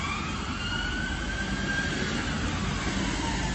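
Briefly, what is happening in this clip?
Police vehicle sirens in a convoy of police vans. They sound a fast yelp of quick up-and-down sweeps.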